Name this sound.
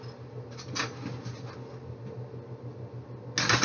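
frying pan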